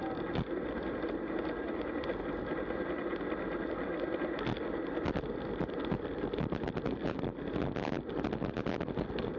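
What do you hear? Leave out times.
Riding noise picked up by a camera mounted on a road bike: wind rushing over the microphone and a steady tyre-and-road rumble.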